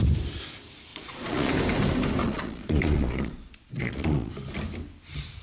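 A door being opened and shut, with a few sudden knocks and rattles and some rustling.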